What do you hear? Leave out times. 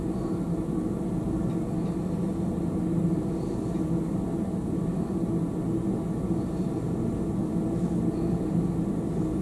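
Steady low mechanical hum with an even pitch.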